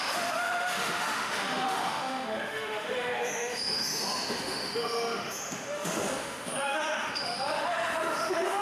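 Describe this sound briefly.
Futsal game in a large hall: players' voices calling out across the court, with the ball's kicks and bounces and short high squeaks of shoes on the court floor, all echoing.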